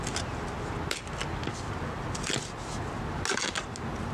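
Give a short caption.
A shovel digging in soil.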